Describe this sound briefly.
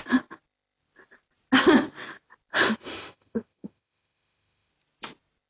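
Soft breathy laughs and exhalations from two women, in several short bursts with silence between them.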